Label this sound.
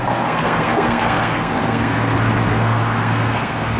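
hum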